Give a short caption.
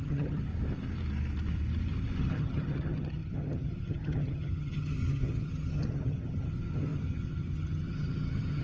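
Yamaha four-stroke snowmobile engine running under way.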